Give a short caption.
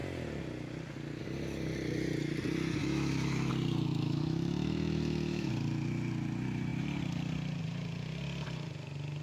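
Vehicle engine running on a rough, rocky dirt track, its revs rising and falling again and again, with some clattering.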